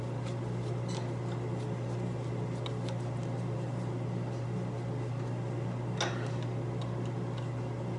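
A steady low hum with a few faint clicks of small parts and tools being handled, and one sharper metallic tap about six seconds in.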